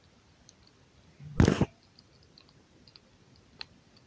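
Baby skunk crunching hard dry kibble: one short, loud burst of crunching clicks about one and a half seconds in, with a few faint ticks around it.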